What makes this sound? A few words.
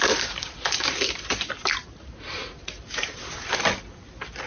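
paper liner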